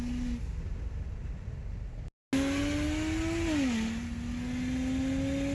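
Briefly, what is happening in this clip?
Single-turbo BMW 335i's N54 inline-six pulling hard, heard from inside the cabin. Its pitch climbs, drops sharply at each gear change and climbs again, across several short clips split by brief silent cuts; one stretch holds a steady pitch, and the last clip rises from low revs.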